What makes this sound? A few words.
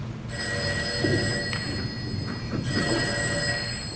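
telephone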